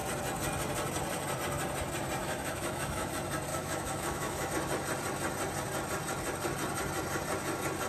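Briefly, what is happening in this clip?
DoAll Model C-5A metal-cutting band saw running steadily, its drive motor and blade making a continuous mechanical drone.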